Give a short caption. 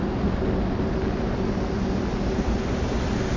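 Wet city street ambience: car tyres hissing on rain-soaked pavement, swelling as several vehicles pass, over a low rumble of wind on the microphone.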